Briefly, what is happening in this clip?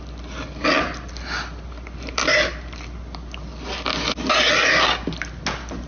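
Chef's knife cutting raw chicken on a cutting board.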